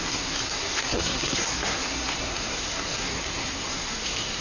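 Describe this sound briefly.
Typing on a computer keyboard.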